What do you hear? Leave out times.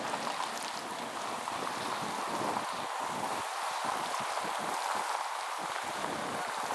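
Steady road and wind noise of a moving car, picked up by a camera mounted on the outside of the car.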